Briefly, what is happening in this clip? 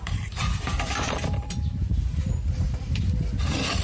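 Steel fork clinking and scraping against a plate as it turns and lifts fusilli pasta, in many short sharp clicks over a steady low rumble.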